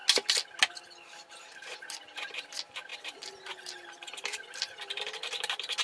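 A few sharp metallic clacks at the metal drywall mud pan, then a run of fine scraping ticks as joint compound is worked onto the drywall joint.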